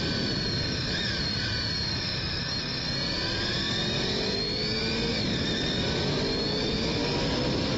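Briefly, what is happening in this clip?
Honda VFR800's V4 engine running at road speed, heavily mixed with wind rush on the camera.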